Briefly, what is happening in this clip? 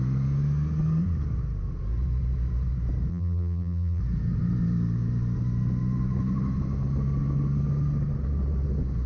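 Motorcycle engine heard from an onboard camera, pulling through the gears: the engine note climbs, drops back at each gear change and climbs again several times, over steady road and wind hiss.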